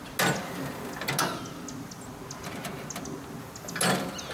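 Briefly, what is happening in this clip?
Scattered sharp metal clicks and knocks as a log is set on a Wood-Mizer LT10 sawmill's track.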